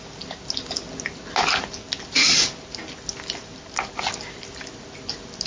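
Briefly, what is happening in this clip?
Crab-eating macaque eating soft puree from a plastic spoon: irregular smacking and chewing sounds with scattered sharp clicks, a few of them louder, over a faint steady hum.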